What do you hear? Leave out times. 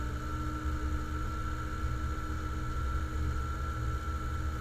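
Fendt tractor driving along a road, its engine running at a steady pace: a low, unbroken rumble with a thin, steady high whine above it.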